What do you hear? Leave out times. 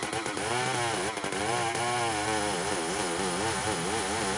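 Chainsaw running at full throttle, ripping lengthwise through a log to cut planks, its pitch wavering as it works under load.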